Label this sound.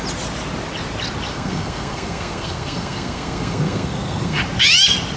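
magpie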